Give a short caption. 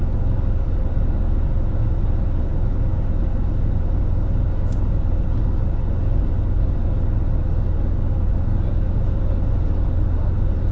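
Steady low rumble of road and engine noise from a car driving, with a few brief clicks and knocks.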